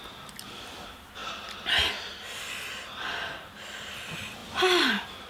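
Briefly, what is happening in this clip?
Heavy, wheezy breathing and sharp breaths through the mouth from people reacting to the burn of extremely spicy noodles.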